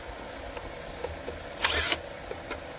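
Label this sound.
cordless drill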